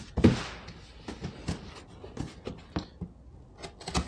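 Handling noise at a cardboard shipping box: a sharp knock about half a second in, then scattered light clicks and taps. Near the end a utility knife starts slitting the packing tape along the top of the box, a steady scratchy noise.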